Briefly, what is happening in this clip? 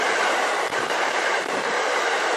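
DB class 233 'Ludmilla' diesel locomotive passing at the head of a heavy engineering train of track machines. A deep engine drone comes first as the locomotive draws near.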